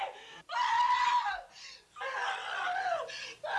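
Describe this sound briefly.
A psychotic young man screaming in distress while staff hold him down on his bed.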